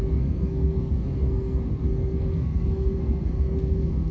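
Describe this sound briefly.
Jet airliner taxiing, heard inside the cabin: a steady low rumble of engines at taxi power and rolling gear, with a constant hum that throbs gently and regularly.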